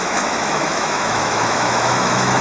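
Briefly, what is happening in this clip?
Steady rush of a rocky river running below.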